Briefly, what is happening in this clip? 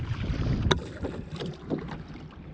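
Water slapping and splashing against the plastic hull of a pedal kayak under way.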